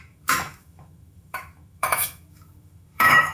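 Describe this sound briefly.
Stainless steel kitchenware clanking: a steel bowl and a steel potato masher knocking against a stainless steel mixing bowl as cooked rice is tipped in and mashed into potato. About seven separate knocks.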